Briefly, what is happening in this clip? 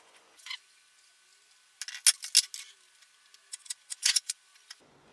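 Scattered light clicks and knocks of a wooden guitar neck and a steel square being handled and set down on a wooden workbench, in three short groups with quiet gaps between.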